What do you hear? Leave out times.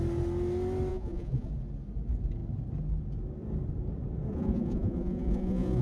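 The supercharged 6.2 L V8 of a 2018 Chevrolet Camaro ZL1 1LE, heard from inside the cabin on a track lap. The revs climb hard several times and fall away as the car brakes into corners and accelerates out again, with steady road and tyre rumble underneath.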